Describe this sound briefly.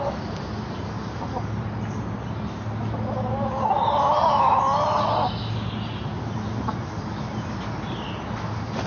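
Backyard chickens calling.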